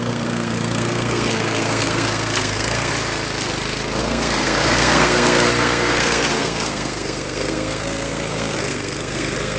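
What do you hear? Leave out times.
Walk-behind lawn mower engine running steadily while cutting tall ragweed.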